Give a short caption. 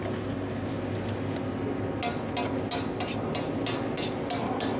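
Risotto being stirred in a pan.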